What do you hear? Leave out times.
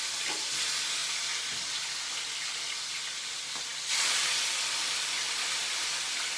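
Pieces of seasoned chicken going into very hot oil in a pot and sizzling hard.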